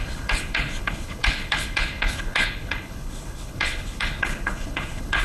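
Chalk writing on a blackboard: an irregular run of quick taps and short scratches, several a second.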